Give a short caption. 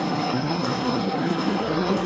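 AS-650 automatic folder gluer running steadily, its carrier belts and rollers carrying crash-lock bottom carton blanks, with a thin high whine and faint regular ticks over the steady mechanical noise.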